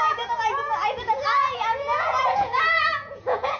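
Young girls' high-pitched, excited voices, chattering without clear words; they drop away briefly near the end.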